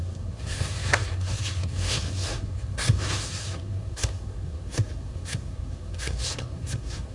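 Black Tombow Twin Tone marker drawing lines on watercolor paper: a faint run of quick, short strokes, a dozen or so, unevenly spaced.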